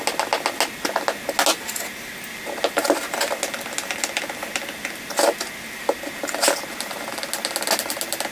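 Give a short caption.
A drill press runs with a countersink bit cutting into a clear plastic plate.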